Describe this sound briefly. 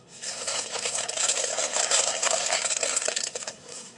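Chips being chewed and crunched in the mouth.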